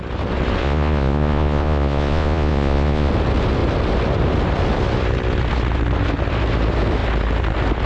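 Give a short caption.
Wind rushing and buffeting over a motorcycle-mounted camera's microphone while riding a KTM RC 200, with the bike's single-cylinder engine running steadily underneath.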